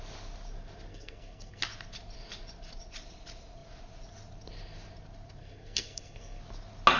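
Packaging and parts being handled during an unboxing: scattered small clicks and taps, then a louder rustling scrape about six and a half seconds in and a thump at the end. A faint steady hum runs underneath.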